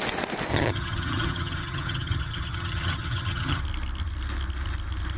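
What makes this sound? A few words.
light aircraft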